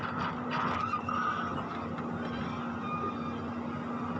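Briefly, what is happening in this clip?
Volvo 210 excavator's diesel engine running steadily with a constant hum, with scattered knocks and clatter as its bucket loads soil into a steel dump truck bed.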